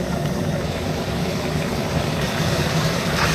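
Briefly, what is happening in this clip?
Sliced apples and bananas sizzling and bubbling in a cast iron pan as they are stirred with a spoon, over a steady low hum.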